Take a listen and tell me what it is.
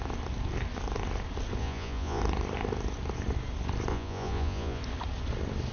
Sound effects > Animals
Subject : Pearl and Perran cats, mother and daughter, having their typical argument after snuggling. Probably Pearl cleaning Perran a bit too aggressively and Perran's retaliation escalating the situation until Pearl chases her... Date YMD : 2025 November 26 around 11h30 Location : Albi 81000 Tarn Occitanie France. Hardware : Dji Mic 3 as mic and recorder. Weather : Processing : Trimmed and normalised in Audacity. L= mic close to the cats. It gets bumped to there's a clip which I copy/pasted an attinuated unclipped version after. R = Mic on a drying rack 1.5m away ish. Notes : I was in the room, my desk is 1.5m away, so human noises may apply.